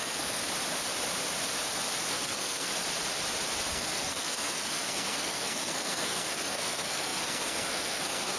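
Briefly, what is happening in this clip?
Waterfall and the white-water cascades below it rushing over rock steps: a loud, steady rush of water that does not change.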